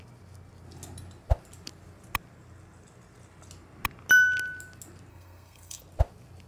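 Metal hand-held lemon squeezer knocking against the rim of a stainless-steel mixer jar: a few sharp clinks, and one clear ringing ding near the middle that fades out over about half a second.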